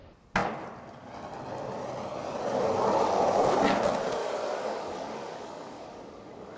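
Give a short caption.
Skateboard tricks and riding.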